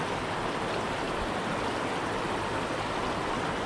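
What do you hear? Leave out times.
Shallow creek water rushing steadily over a rocky riffle.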